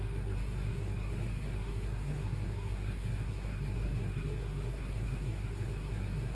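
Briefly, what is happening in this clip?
Steady low drone of a work vessel's engines and machinery, heard on deck, unchanging throughout.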